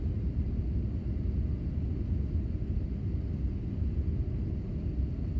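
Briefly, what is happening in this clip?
Steady cabin rumble inside an Airbus A320neo descending on approach, heard from a seat over the wing: airflow and its Pratt & Whitney PW1100G geared turbofan engines, with a few faint steady whining tones on top.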